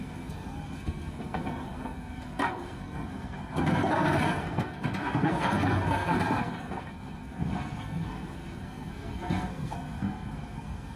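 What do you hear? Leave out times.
Diesel engines of a Volvo crawler excavator and a dump truck running steadily.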